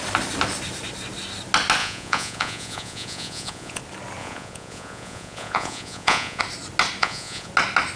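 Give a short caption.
Chalk writing on a chalkboard: bursts of quick taps and scratching strokes with short pauses between them.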